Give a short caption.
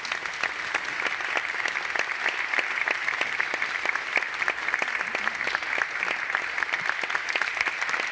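Audience applauding.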